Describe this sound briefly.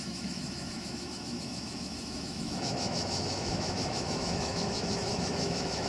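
Distant steam train running: SŽ 33-037, a German class 52 2-10-0 steam locomotive, working a train of passenger coaches.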